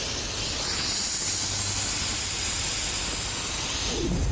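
Compressed air from an air compressor line hissing steadily as it is forced through a hose clamped onto an outboard motor's waterlogged control cable, driving oil and trapped water through the cable, with air escaping where the hose is clamped. The hiss stops near the end.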